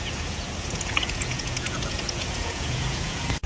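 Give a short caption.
Backyard poultry giving short, high calls now and then over a steady low rumble of outdoor noise.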